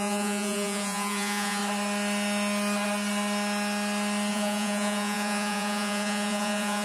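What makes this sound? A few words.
orbital sander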